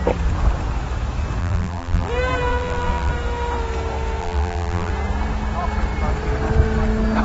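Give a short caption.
Small electric motor and pusher propeller of a foam RC glider buzzing faintly in flight.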